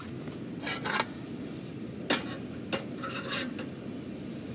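Camp cookware being handled: a few light clicks and clinks, with short scraping and rustling noises between them.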